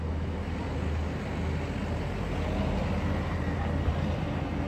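Road traffic: a car passing close by over steady city traffic noise.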